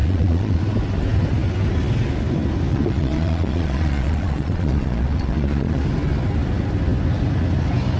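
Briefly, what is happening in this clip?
Steady engine drone and road noise from a small vehicle riding through city street traffic, with a constant low hum and no clear rise or fall in speed.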